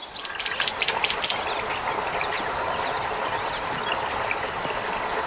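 A bird calls a quick run of six short, high notes, each dropping in pitch, at about five a second. A steady outdoor hiss follows, with a few faint chirps.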